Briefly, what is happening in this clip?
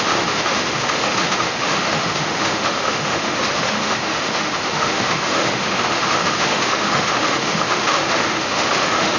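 Steady rain falling, with many small drop ticks and a faint steady hum under it.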